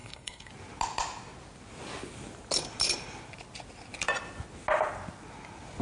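Spoon clinking and tapping against a glass mixing bowl while a thick creamy dip is stirred and the spoon is put down, about eight separate sharp clinks with short ringing, the loudest about five seconds in.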